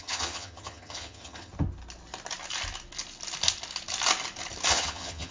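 Foil trading-card pack wrapper crinkling and tearing as packs are handled and opened by hand. A soft thump comes about one and a half seconds in.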